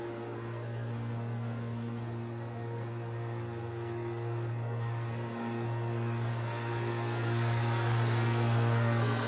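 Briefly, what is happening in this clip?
Spear & Jackson S4037CR 40V cordless rotary lawnmower running while cutting grass: a steady electric motor and blade hum.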